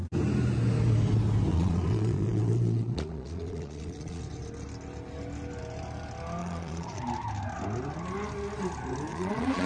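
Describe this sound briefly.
Turbocharged K24-swapped Honda S2000 drifting: the inline-four's revs rise and fall repeatedly while the tyres squeal.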